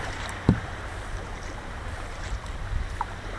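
Water splashing and lapping around a paddled sit-on-top sea kayak (a Feelfree Moken 10 Angler), with steady wind rumble on the microphone. A single dull knock comes a little under half a second in.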